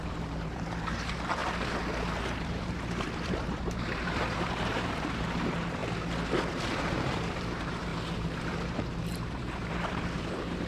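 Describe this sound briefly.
Sea waves washing against the rocks of a breakwater, with wind buffeting the microphone. A steady low hum runs underneath.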